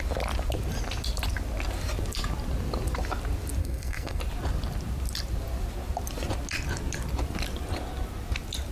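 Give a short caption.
Close-up mouth sounds of a woman chewing a mouthful of rice and fish curry, with many short wet clicks and smacks.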